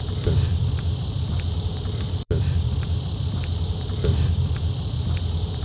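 Steady chorus of crickets and other insects in a grassy field, with a low steady hum underneath; the sound drops out for an instant a little before half-way.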